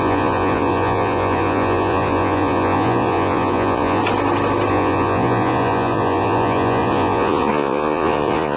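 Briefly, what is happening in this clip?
Diesel engines of a JCB 3DX backhoe loader and a Mahindra 475 DI tractor running steadily at idle, an even mechanical drone.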